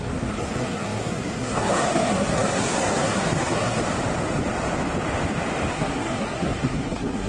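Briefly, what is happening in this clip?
Ocean surf breaking on the beach and the rocks at the foot of a harbour jetty.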